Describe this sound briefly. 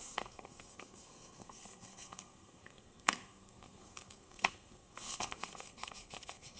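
Graphite pencil scratching across paper in quick, repeated short strokes, shading fur. The scratching comes and goes, with a few sharp clicks along the way.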